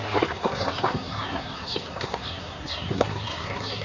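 A cluster of ducklings peeping continuously, many short, high, downward-sliding peeps overlapping, with a few sharp taps of bills against the stainless steel bowl and drinker.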